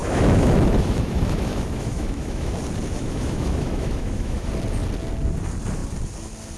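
Wind rushing over the microphone of a camera carried by a moving skier, with skis scraping and hissing over packed snow. Loudest about half a second in, then steady.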